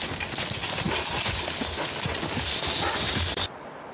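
Hoofbeats of a draft horse in logging harness moving through brush, with many sharp knocks and crackles of twigs and wood. The sound cuts off suddenly near the end.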